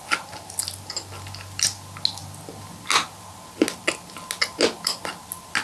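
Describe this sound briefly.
Sticks of coloured chalk being bitten and chewed: a long run of sharp, dry crunches at irregular intervals, with softer chewing between them.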